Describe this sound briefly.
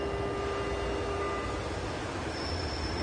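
Metro train in an underground station.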